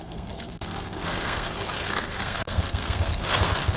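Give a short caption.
A hand mixing chopped shrimp, diced vegetables, flour and egg in a stainless steel bowl, making a rough, wet, crunchy noise with scattered clicks. The noise breaks off and restarts a few times.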